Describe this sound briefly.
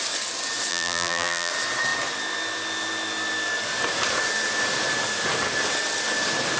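Miele Revolution 500 S556 cylinder vacuum cleaner running with its electric powerhead, a steady high motor whine over rushing air, as porridge oats are sucked up off the carpet.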